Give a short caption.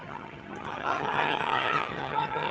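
Several voices shouting and calling out over an open football pitch during play.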